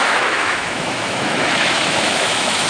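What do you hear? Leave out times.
Small waves washing up a steep pebble beach and draining back through the pebbles.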